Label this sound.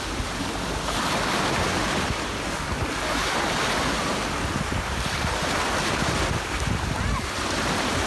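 waves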